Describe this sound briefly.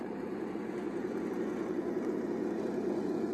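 Heng Long 1:16 RC Challenger 2 tank driving: a steady mechanical hum from its electric drive and its built-in engine-sound unit, whose pitch steps down and back up a few times with the throttle.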